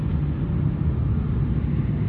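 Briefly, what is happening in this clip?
Car cabin road noise as the car pulls away and drives on: a steady low rumble of engine and tyres that grows gradually louder as it gathers speed.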